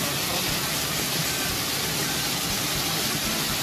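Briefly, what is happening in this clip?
A steady, loud rushing noise with a low hum underneath, with no distinct strokes or calls.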